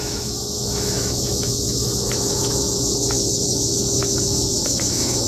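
Steady high insect trilling of crickets, with a faint steady hum under it and a few light clicks, like a cardboard firework cake box being handled.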